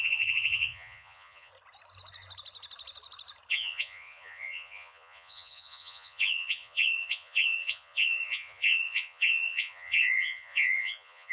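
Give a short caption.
White-rumped shama (murai batu) singing rapid 'tembakan' phrases: quick series of short, sharp whistled notes and rising sweeps, broken by brief pauses, over a steady background hiss.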